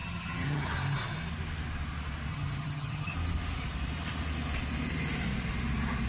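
Off-road 4x4 engine revving up in the first second or so, then running with a steady low drone.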